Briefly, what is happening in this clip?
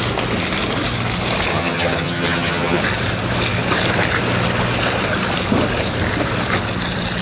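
Wind on the microphone and water lapping, under a steady low hum.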